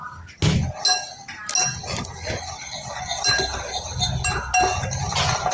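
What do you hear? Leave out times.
A metal hand-mixer beater stirring dry flour in a glass bowl, clinking lightly and irregularly against the glass.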